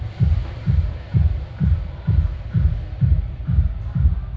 Daren St., Tamsui Dist., New Taipei City - walking in the Street
Traditional temple festivals, Firecrackers sound, temple fair
16 April 2017, 10:13